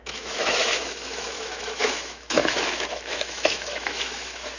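Crinkle-cut shredded paper filler and tissue paper rustling and crackling as a hand digs through a box, with a sharper crunch about two and a half seconds in.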